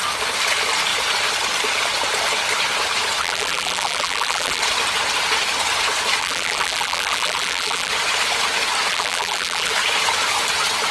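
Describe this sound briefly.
Steady running water of a small spring or stream trickling over rock.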